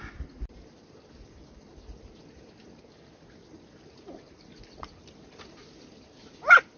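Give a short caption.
Chopsticks and a spoon tapping and clicking lightly on bowls as two children eat noodles, scattered small clicks on a quiet background.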